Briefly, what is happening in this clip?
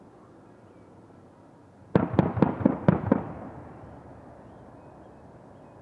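A burst of 30 mm cannon fire from a Mi-24P attack helicopter.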